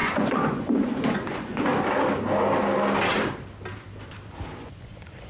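Wooden filing-cabinet drawer being pulled open: several knocks and clicks and a sliding scrape, dying away about three and a half seconds in.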